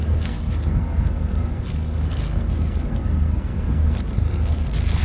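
Wind buffeting the microphone as an uneven low rumble, with the crinkle of a plastic bag as a gloved hand shifts the fish inside it.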